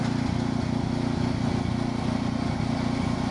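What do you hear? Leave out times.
Motor-driven leaf chopping machine running steadily alongside a large drum fan, a constant loud mechanical hum, as indigo plants are fed through and the cut leaves are blown out of the chute.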